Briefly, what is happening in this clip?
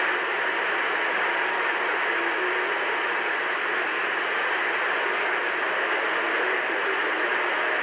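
Galaxy CB radio receiver hissing with steady static through its speaker, a faint thin tone running under the hiss: the channel is open with no station transmitting, its signal meter sitting near the bottom.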